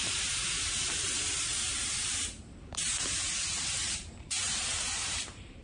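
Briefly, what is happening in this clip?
Air-powered gravity-feed spray gun spraying a clear coating onto a car panel at about 14 PSI: a few brief bursts.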